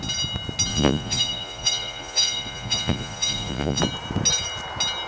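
Classic level-crossing warning bell striking about twice a second, each stroke ringing with a bright metallic tone. The crossing is sounding its warning for an approaching train.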